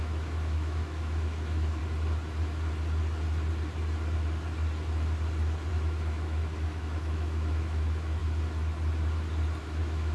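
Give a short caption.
Steady low rumble of running machinery with a constant hum over it, unchanging throughout.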